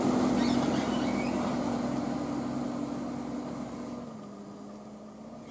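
Sugar cane haul-out running steadily while its raised bin tips, with a constant low engine hum that fades away toward the end.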